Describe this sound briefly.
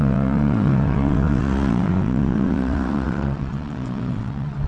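Road traffic passing close by: vehicle engines and tyres under a steady low engine hum.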